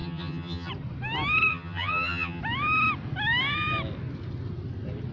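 Infant long-tailed macaque crying for its mother: four loud squealing cries in quick succession, each rising then falling in pitch, then two fainter ones near the end, over a steady low hum.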